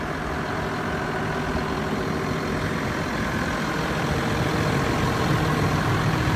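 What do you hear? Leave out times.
John Deere 6155R tractor's 6.8-litre six-cylinder diesel idling steadily, growing gradually louder.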